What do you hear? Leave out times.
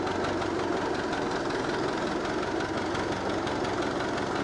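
Ursus tractor engine running steadily as the tractor is driven along.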